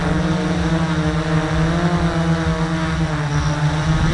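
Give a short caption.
X650 quadcopter's electric motors and propellers running in flight, heard close from the camera on board.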